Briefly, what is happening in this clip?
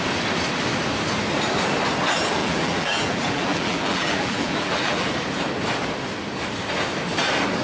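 Freight cars of a CSX mixed freight train rolling past at trackside: a steady rumble and clatter of steel wheels on rail.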